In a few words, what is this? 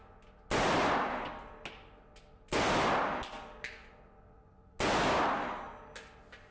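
submachine gun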